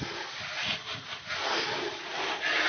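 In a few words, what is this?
hose spray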